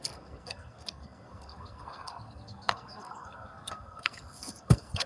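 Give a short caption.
Hoof pick scraping and clicking against a horse's hoof as packed mud and dirt are cleaned out of the sole: an irregular run of small ticks and scrapes.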